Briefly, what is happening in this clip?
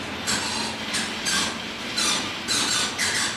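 Machinery in a 35mm film projection booth.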